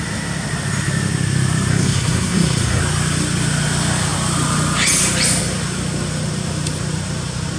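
Steady low motor hum, like an engine running at a constant speed. Two short high-pitched chirps come about four and a half seconds in.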